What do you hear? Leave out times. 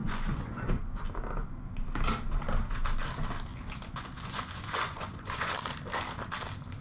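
Hockey card packs and boxes being torn open by hand, with the wrapper crinkling and cards shuffled and handled: an irregular run of short tearing and crackling noises, louder in a few spells.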